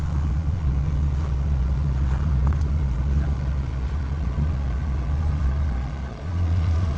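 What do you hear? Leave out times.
Komatsu motor grader's diesel engine running steadily as it spreads gravel, a deep low rumble.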